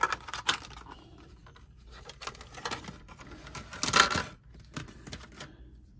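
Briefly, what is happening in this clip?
Marker pens being handled in and out of a clear plastic blister pack.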